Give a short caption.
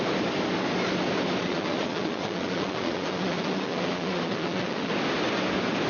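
Steady rush of surf washing onto a sandy beach, swelling a little now and then.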